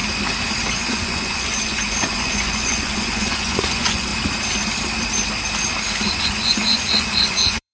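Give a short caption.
Small wood campfire burning with faint crackles and hissing, a fish roasting on a stick over the flames, over a steady high-pitched background tone.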